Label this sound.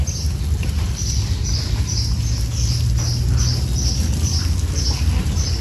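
bird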